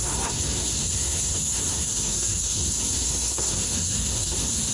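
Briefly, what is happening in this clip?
Steady high-pitched chorus of crickets chirring in the trees over a low rumble.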